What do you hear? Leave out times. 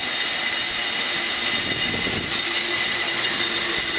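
San Francisco cable car rolling away on its rails.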